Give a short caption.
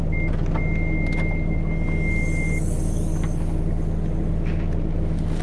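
SUV engine idling steadily.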